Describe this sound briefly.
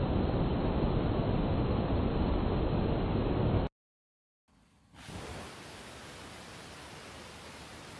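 Small compressed-air and gaseous-propane rocket engine with an aerospike nozzle firing, running fuel-rich: a steady rushing hiss of exhaust.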